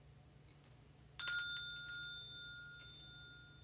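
Small metal altar bell rung briefly: a few quick strikes about one and a half seconds in, then a high, clear ring that fades over about two seconds.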